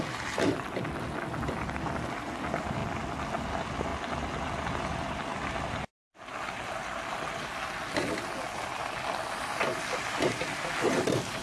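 Cabbage and saltfish steaming in a pan with a steady sizzling hiss. A few sharp knocks come near the end.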